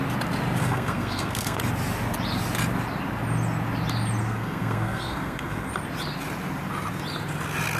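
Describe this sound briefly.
Steady low background hum.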